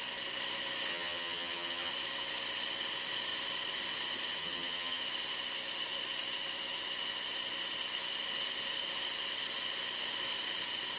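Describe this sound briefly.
Bark mulch blower running steadily, a high whine over a rush of air as mulch is blown out through its hose.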